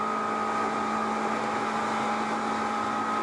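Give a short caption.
A Seibu New 101 series electric train running along the line, heard from the cab of its motor car. The very loud whine of its traction motors holds several steady tones that drift slightly in pitch, over the continuous rumble of wheels on rail.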